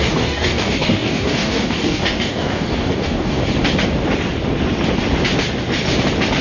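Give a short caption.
Wheels of a VT 614 diesel railcar running along the track, heard from an open window: a steady rolling rumble with irregular clickety-clack from the wheels passing over rail joints.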